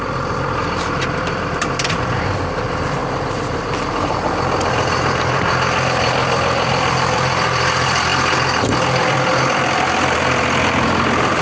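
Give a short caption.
Car driving.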